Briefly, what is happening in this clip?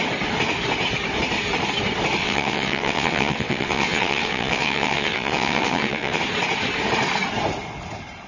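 Electric-locomotive-hauled passenger train with LHB coaches passing close at speed.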